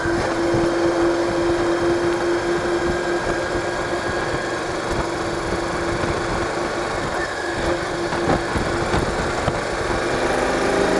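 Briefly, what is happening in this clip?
Cruiser motorcycle's engine running under way, with road and wind noise.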